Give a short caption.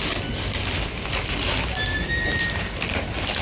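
Newspaper and plastic crinkling and rustling under handling, with scattered light clicks and taps at an uneven pace.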